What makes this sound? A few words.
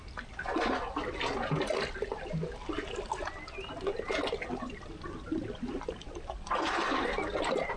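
sea waves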